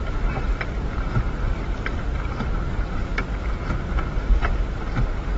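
Dragon boat paddles striking and pulling through the water in a steady rhythm, a short sharp splash with each stroke about every half second or so, over a low wind rumble on the microphone.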